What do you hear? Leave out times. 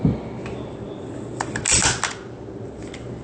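Metal clicks and rattles of a Ruger LC9s pistol being reassembled by hand, its slide and parts fitted back onto the frame.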